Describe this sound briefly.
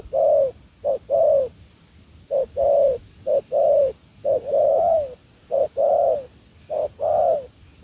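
Spotted dove cooing close by.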